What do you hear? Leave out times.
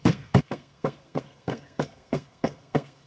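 Stone pestle pounding peppercorns in a stone mortar.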